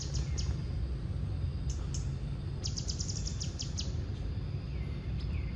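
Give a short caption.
Outdoor forest ambience.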